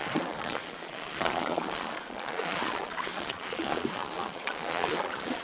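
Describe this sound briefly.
Double-bladed kayak paddle dipping into calm water stroke after stroke, with splashing and drips from the blades.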